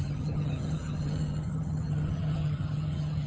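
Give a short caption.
Radio-controlled monster truck (Traxxas Hoss) landing a jump on turf.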